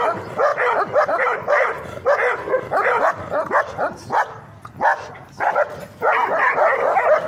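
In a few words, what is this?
dog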